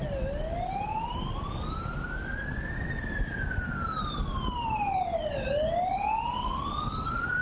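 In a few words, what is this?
siren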